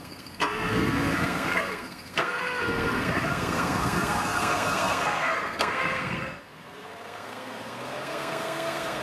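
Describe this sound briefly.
Mitsubishi Pajero Sport's engine revving up and down repeatedly as the SUV pushes through deep snow, in several separate bursts.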